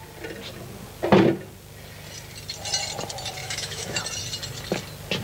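A key rattling and turning in an old door lock: a run of fast, scratchy metallic clicks and grinding as the first of several locks is worked open. It comes after a single sharp knock about a second in.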